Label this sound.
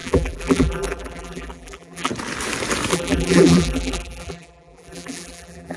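packaging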